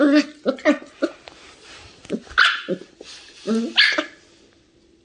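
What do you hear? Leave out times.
Ten-week-old Shetland Sheepdog puppy barking in short, high yaps.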